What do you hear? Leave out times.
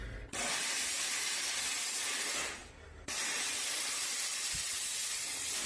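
Jewellery steam cleaner at full pressure, its nozzle blasting hissing steam onto a ring in five blasts with short pauses between them.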